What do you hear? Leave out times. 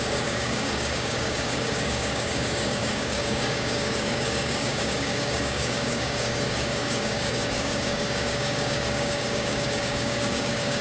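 Hand block-sanding of cured body filler on a car's wheel arch: continuous rubbing strokes of abrasive paper, smoothing the filler before primer. A steady hum runs underneath.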